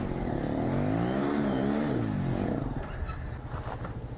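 Dirt bike engine revving, its pitch rising and falling in long swells, then dropping away a little under three seconds in.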